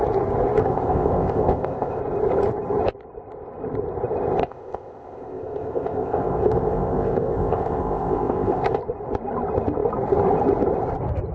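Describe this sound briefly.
Muffled water noise picked up by a camera held underwater in shallow water.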